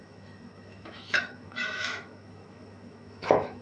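A chef's knife slicing tomatoes and knocking on a wooden cutting board twice, about two seconds apart, with a short scraping sound between the knocks.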